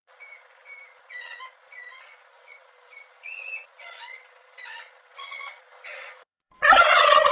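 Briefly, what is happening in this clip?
A golden lion tamarin's run of high chirps.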